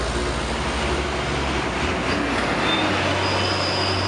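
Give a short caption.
Diesel engines of heavy trucks running as they pass one after another.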